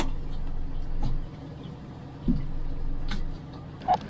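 Low rumble aboard a small pilothouse boat moving slowly under power: the boat's motor running, mixed with wind noise. It is loud for the first second and a half, drops back, swells again for about a second, then eases off.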